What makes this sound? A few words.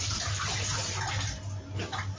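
pouring water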